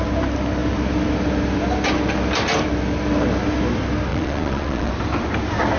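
Komatsu PC130 hydraulic excavator running hard, its diesel engine and hydraulics giving a steady whine as the boom swings and the bucket dumps and digs. A few short knocks and scrapes of bucket and soil come about one and a half to two and a half seconds in and again near the end.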